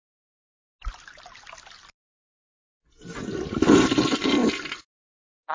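A short, quiet noise with a low thump at its start, then a toilet flushing: a loud rush of water that swells to its loudest about three and a half seconds in and cuts off about a second later.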